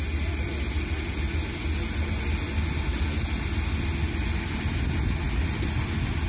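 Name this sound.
diesel locomotive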